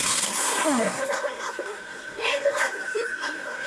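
Pneumatic impact wrench hammering briefly on a wheel nut at the start, its pitch falling as it spins down, followed by voices talking.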